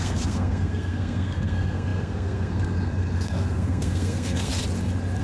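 A steady low hum with a faint high tone over it, and a few light taps and gritty scrapes from a hand handling crumbly sand blocks, about three and a half to five seconds in.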